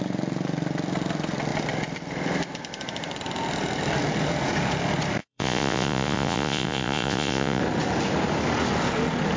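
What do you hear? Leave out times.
Roadside traffic: motorcycle and car engines running and passing, with a few short horn toots.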